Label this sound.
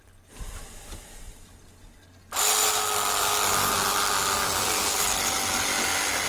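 electric knife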